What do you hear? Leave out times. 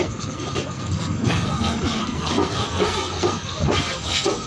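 Hands spreading and rubbing salt over a raw goat skin, a run of irregular gritty scrapes and small clicks: salt-curing a freshly slaughtered hide for leather.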